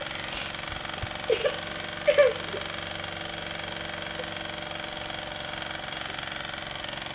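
Mamod TE1A toy steam traction engine running steadily, its small oscillating steam cylinder making a rapid, even chuffing. A few short, higher sounds break in between about a half and two seconds in.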